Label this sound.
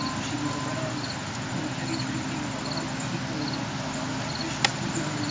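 insect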